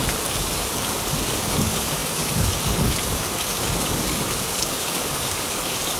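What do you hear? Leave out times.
Steady rain drumming on a tin roof.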